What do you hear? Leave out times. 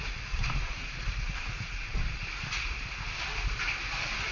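Handling noise from a helmet-mounted camera as a caver moves through a tight rock passage: a steady low rumble and rubbing, broken by a few sharp knocks and scrapes against the rock.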